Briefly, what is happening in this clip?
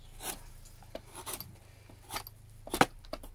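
Drawknife scraping along a sycamore axe handle.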